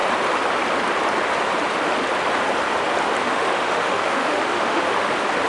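A shallow river running over rocks: a steady rush of flowing water that does not change.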